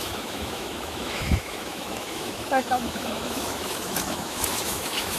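Steady rush of flowing stream water, with grass rustling and brushing underfoot. A faint far-off voice comes in briefly about two and a half seconds in.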